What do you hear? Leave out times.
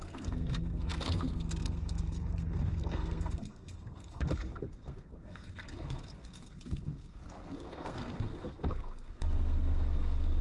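Tiller-steered outboard motor pushing a small boat along while trolling.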